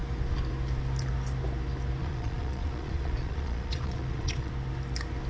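A person chewing a seasoned Cajun french fry, the mouth noises soft apart from a few sharp little clicks late on.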